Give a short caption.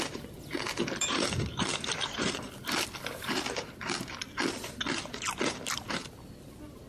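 Close-up crunching and chewing of crispy pata.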